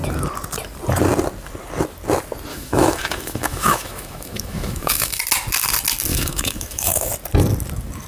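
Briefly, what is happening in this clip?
People biting into and chewing crisp puffed snacks close to the microphone: irregular loud crunches.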